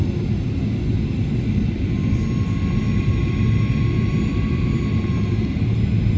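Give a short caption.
Steady rumble of a jet airliner's engines and rushing air, heard from inside the passenger cabin.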